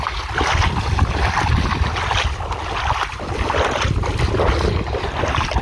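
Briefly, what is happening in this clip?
Wind rumbling on the microphone over the wash of shallow water, with irregular splashing of feet wading through it.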